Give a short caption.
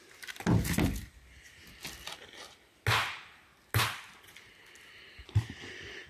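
Chalcopyrite ore samples being handled with work gloves and set down on a hard surface: scattered sharp knocks of rock, with glove and handling rustle between them.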